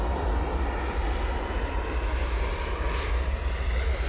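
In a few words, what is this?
model jet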